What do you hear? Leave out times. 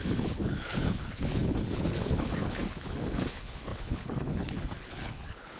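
Wind buffeting the camera microphone.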